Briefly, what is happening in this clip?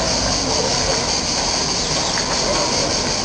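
Crickets chirping in a steady, high-pitched chorus that never breaks, over a low rumble of street background.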